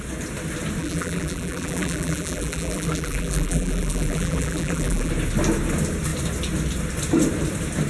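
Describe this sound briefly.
Steady rain falling, a continuous hiss with single drops heard now and then.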